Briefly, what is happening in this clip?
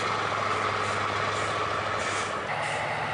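6x6 Ural trial truck's engine running steadily under load as the truck crawls over rough ground.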